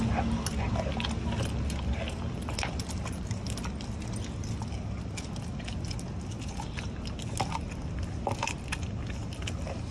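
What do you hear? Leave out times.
American Pit Bull Terrier chewing and gnawing a chunk of raw meat, with scattered short clicks and a few sharper snaps.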